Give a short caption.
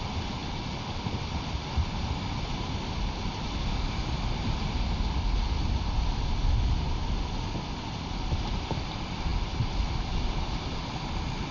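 Steady rush of whitewater river rapids, with wind buffeting the microphone in a heavy, irregular low rumble.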